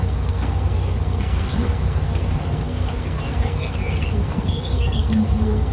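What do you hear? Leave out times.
Narrowboat under way: a low, steady engine thrum with water rippling and splashing at the bow.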